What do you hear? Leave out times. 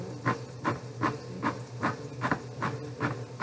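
Knife chopping on a cutting board.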